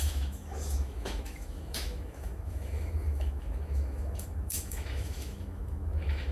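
Scattered sharp clicks and knocks of a resistance band's metal clip and handles being picked up and clipped together, including a quick double click near the middle, over a steady low rumble.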